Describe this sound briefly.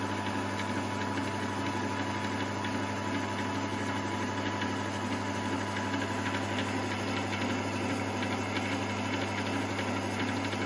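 Emco Emcomat 7 lathe running under its single-phase electric motor.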